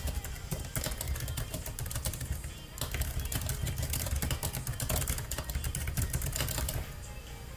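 Typing on a computer keyboard: a quick, irregular run of keystroke clicks that stops shortly before the end, over a low hum.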